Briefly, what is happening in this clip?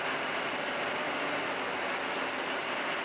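A large diesel generator set running steadily at speed, a loud, even machine noise.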